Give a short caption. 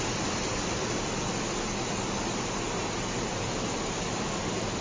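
Steady running noise of a KMB double-decker bus standing with its engine running beside the stop, a low engine hum under a constant wash of noise that holds the same level throughout.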